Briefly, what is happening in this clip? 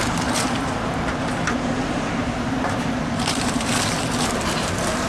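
Gloved hands squishing croquette filling in a steel bowl, with a few sharp knocks over a low steady hum.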